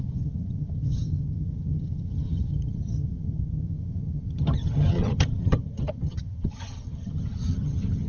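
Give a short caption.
SUV on Kumho WinterCraft SUV Ice WS31 studded winter tyres driving slowly over rutted snow, heard from inside the cabin: a steady low engine and tyre rumble with scattered clicks and knocks.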